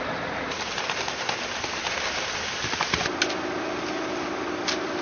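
A Mercedes-Benz concrete mixer truck is running. Within the first second it gives way to wet concrete pouring down the chute into a foundation form, a dense steady hiss with scattered scrapes and knocks from a tool working the concrete. A steady low hum joins about three seconds in.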